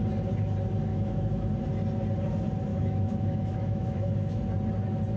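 Fast passenger ferry's engines running steadily under way: a loud, even drone with a steady whine above it, with the rush of the wake beneath.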